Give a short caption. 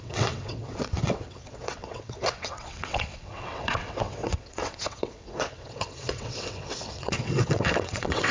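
Close-miked biting and chewing of a crispy fried flauta, with irregular sharp crunches.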